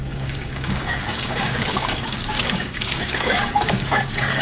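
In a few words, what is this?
water tap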